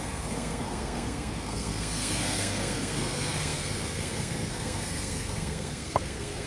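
Road traffic: a steady rumble of passing vehicles, with one passing louder about two seconds in. A brief high squeak comes near the end.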